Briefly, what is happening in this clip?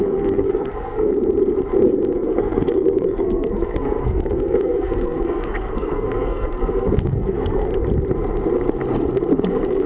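Steady, muffled underwater water noise picked up by a camera in a waterproof housing.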